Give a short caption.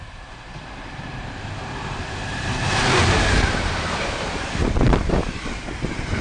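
A freight train runs through at speed.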